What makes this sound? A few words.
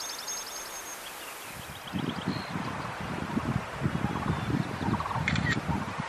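bird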